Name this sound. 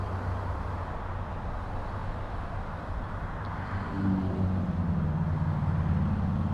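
road traffic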